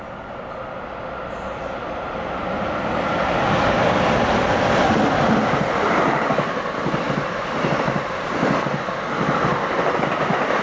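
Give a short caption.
An NJ Transit train with an ALP-46A electric locomotive and bi-level passenger cars passing at speed. It grows steadily louder as it approaches.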